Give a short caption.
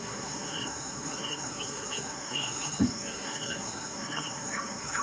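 Tropical rainforest ambience: a steady high insect drone with many short, repeated bird or insect chirps.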